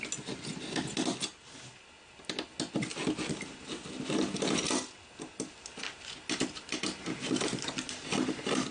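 Hands handling a small circuit board on its metal bracket: a run of irregular light clicks and taps of fingers and small metal parts.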